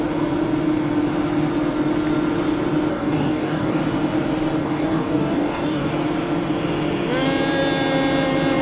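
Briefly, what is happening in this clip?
A group of people humming together in bhramari (humming-bee) breath, with ears closed, which the instructor says builds alpha waves in the brain.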